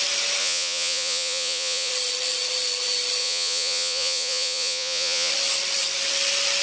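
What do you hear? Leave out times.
Small electric rotary tool running with a steady, slightly wavering whine while its bit or sanding head grinds against wood, giving a continuous scratchy hiss. The pitch of the whine dips a little as the tool is pressed into the work.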